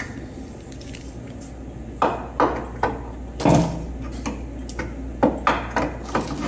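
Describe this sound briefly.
Hand tools on an engine mount bolt: a ratchet with a socket on a long extension clinking and clicking as it is set onto the bolt.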